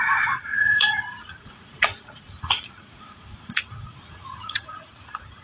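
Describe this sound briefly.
Scattered sharp clicks and snaps of a passion fruit's rind being broken and peeled by hand.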